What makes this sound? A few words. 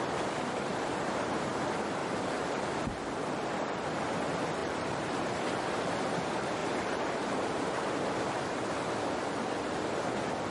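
rapid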